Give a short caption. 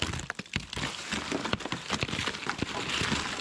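Rubber mallet striking a thick coat of freezing-rain ice on a truck's windshield and roof: a rapid, irregular run of sharp knocks with the ice cracking and crackling as it breaks up.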